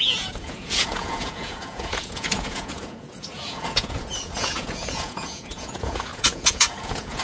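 Young white-rumped shamas fluttering and flapping their wings inside a wire cage as a hand reaches in to catch one, with scattered clicks and rattles of the cage wire; a short cluster of sharp clicks comes about two-thirds of the way through. A couple of short high chirps sound at the start.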